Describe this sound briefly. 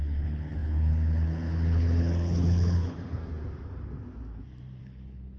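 A motor vehicle driving past close by.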